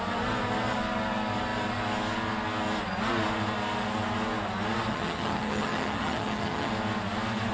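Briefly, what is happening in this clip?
Quadcopter drone's motors and propellers whirring steadily, the pitch wavering as the motors adjust speed during the descent onto the landing pad.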